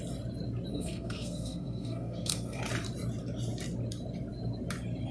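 Light, scattered clicks and rustles of small wiring parts being handled, over a steady low hum.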